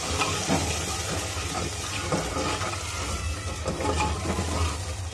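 Masala paste frying in hot ghee in an aluminium pressure cooker: a steady sizzle, with a metal ladle stirring and scraping against the pan now and then.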